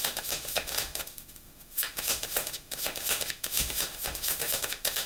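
Oracle cards being shuffled by hand: a rapid run of crisp flicking clicks from the deck. The clicks pause briefly about one and a half seconds in, then go on until near the end.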